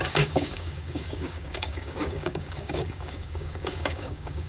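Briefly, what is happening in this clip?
Electric sewing machine stitching in short spurts.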